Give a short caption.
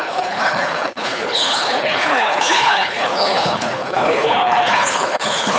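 A basketball being dribbled on an indoor gym court, under many voices of players and spectators talking and calling out in a large hall.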